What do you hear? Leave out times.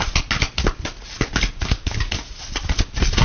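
Oracle cards being shuffled by hand.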